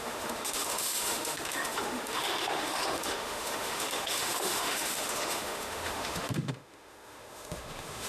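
Leafy branches being cut and snapped off a bush with red-handled pruning shears: a run of irregular cracks, clicks and rustling, with one loud sharp knock about six and a half seconds in.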